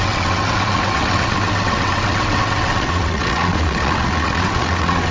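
Longtail boat's exposed inboard engine running steadily under way on its long propeller shaft. Its low drone wavers a little past halfway, over the rush of water and wind.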